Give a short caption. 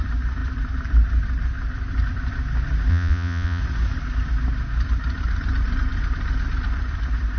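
Motorcycle engine running steadily at low revs while the bike creeps along in slow traffic, heard from the rider's own bike, over a constant low rumble.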